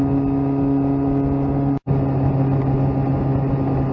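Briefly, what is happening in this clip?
35 HP Mercury two-stroke outboard running at a steady speed while towing a tube, with water and wind noise over it. The sound breaks off abruptly a few times.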